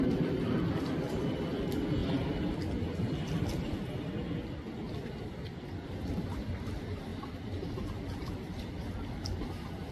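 Engine rumble of a passing tour boat, steady and low, slowly fading as the boat moves on.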